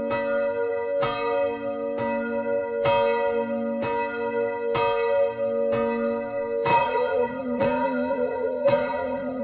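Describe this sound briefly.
Church bell no. 3 (Hl. Maria), cast by Grassmayr of Innsbruck in 1957 and tuned to B4 (h'), swinging and ringing alone in a steady even rhythm of clapper strikes. Each stroke rings on into the next.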